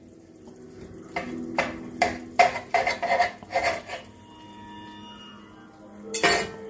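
Chef's knife slicing brisket and knocking and scraping against the bottom of a cast iron skillet, with a fork's tines clinking on the pan. The clinks and scrapes come in a quick run in the middle, then two more near the end.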